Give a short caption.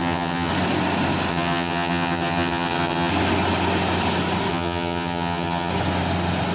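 Kubota DC-70 crawler combine harvester running steadily as it cuts rice: a constant low diesel engine hum under a dense wash of machine noise from the header and threshing works.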